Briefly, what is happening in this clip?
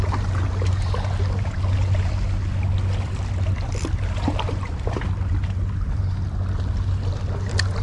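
Small waves washing against shoreline rocks, with a steady low hum underneath.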